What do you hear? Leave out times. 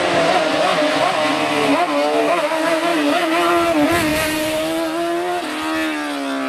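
Osella PA21 JRB sports-prototype racing car accelerating hard uphill, its engine note climbing and dropping back again and again through the gear changes.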